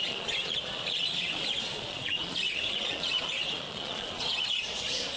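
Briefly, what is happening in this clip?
Many exhibition budgerigars chattering together: a dense, unbroken warbling with frequent short chirps and squawks.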